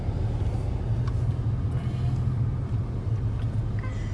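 Car driving slowly, heard from inside the cabin: a steady low rumble of engine and tyre noise.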